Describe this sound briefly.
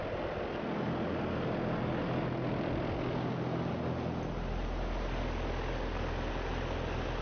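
Two 2010 Trane XB14 heat pump outdoor units running in heat mode: condenser fans and compressors running steadily with a low hum.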